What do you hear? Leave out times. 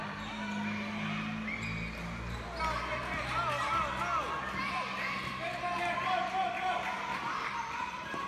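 A basketball bouncing on a hard court during a children's game.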